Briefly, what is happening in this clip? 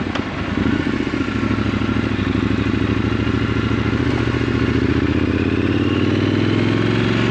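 Triumph Scrambler motorcycle engine heard from the rider's seat, pulling through city riding. Its pitch climbs several times and drops back at the gear changes, with brief dips in level at the shifts.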